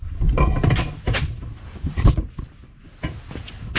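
Irregular handling knocks and clunks as hands work around a bare aluminium engine block and its crankshaft, with the camera being moved; the loudest clunk comes a little past two seconds in.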